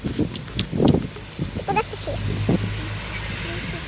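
Short, indistinct snatches of voice with pauses between them, and a low hum for about a second in the middle.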